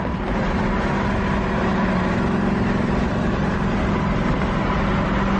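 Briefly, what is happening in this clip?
Steady engine and road noise inside the cabin of a 1984 Oldsmobile Cutlass with a 403 V8, driving at highway speed, with a constant low hum throughout.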